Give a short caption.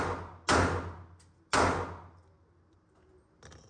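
About fifteen shots from a Springfield pistol, fired singly and in quick pairs at an uneven pace, each echoing briefly off the walls of an indoor range.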